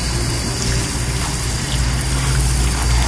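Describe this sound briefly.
Garden hose spray nozzle spraying water onto a car's side windows.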